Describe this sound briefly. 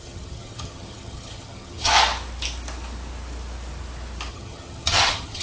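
Crushed Ritz cracker crumbs being pinched from a plastic bowl and sprinkled by hand over a casserole.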